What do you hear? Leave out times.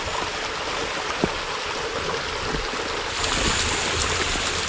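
Small stream running over flat rock: a steady rush of water.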